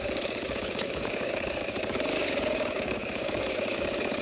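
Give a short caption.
Dirt bike engine running as the bike is ridden slowly over a rough trail.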